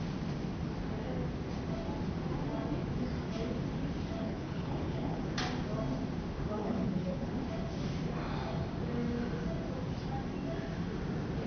berlin, urban hospital - x-ray department
Urbankrankenhaus / Urban-hospital
waiting for x-ray in the hallway
Berlin, Germany, 10 January 2010, 23:45